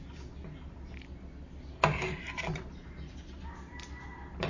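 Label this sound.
ladle and pot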